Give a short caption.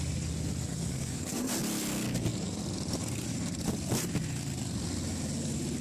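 A procession of big V-twin cruiser and touring motorcycles riding past one after another at low speed. Many engines run together in a steady, overlapping drone.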